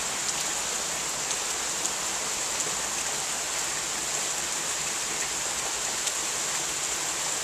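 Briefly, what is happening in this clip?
Heavy rain pouring steadily during a thunderstorm: a dense, even hiss with a few faint taps of drops here and there.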